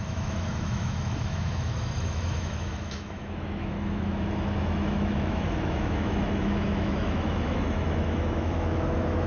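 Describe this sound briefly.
Steady droning hum inside a parked Boeing 787-10 airliner's cabin, from its air-conditioning and ventilation.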